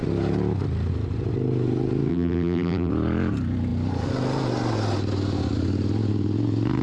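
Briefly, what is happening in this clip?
Engine of a 100 HP modified Power Wheels 4x4 revving up and down over and over as it is driven hard, heard from close behind, under a constant rushing noise.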